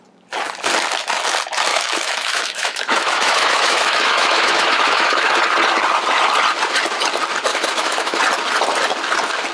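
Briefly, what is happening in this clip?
Packet of crushed dry ramen noodle snack being shaken hard, the broken noodle pieces rattling inside to coat them with seasoning powder.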